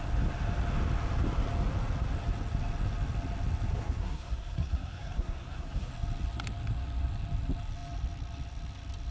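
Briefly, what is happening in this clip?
Wind rushing over a bicycle-mounted action camera's microphone, with road rumble from the tyres. It is loud at riding speed and eases off steadily as the bike slows almost to a stop.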